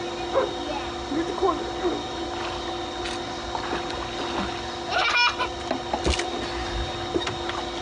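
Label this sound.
children playing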